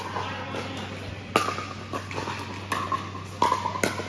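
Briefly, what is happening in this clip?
Pickleball rally.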